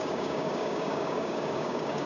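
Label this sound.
washing machine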